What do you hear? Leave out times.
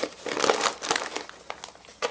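Plastic snack bags of puffed corn snacks crinkling as they are handled and squeezed, in irregular bursts.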